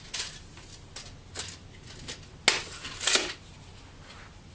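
Handling noises from a steel tape measure being retracted and put away: a few short rustles and scrapes, with a sharp click about two and a half seconds in as the blade snaps back into its case.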